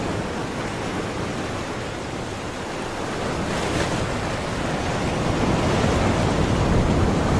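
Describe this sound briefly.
Ocean surf.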